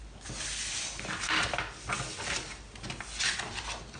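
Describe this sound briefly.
Printed paper sheets being handled and folded on a table.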